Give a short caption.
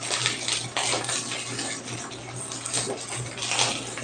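Jasmine-rice patties frying in hot oil in a stainless steel skillet: a steady sizzle with many small pops and crackles.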